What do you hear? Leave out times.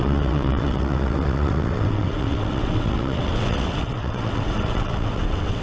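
Honda VTR1000's V-twin engine running at road speed through a loud exhaust, with steady wind noise on the on-board microphone.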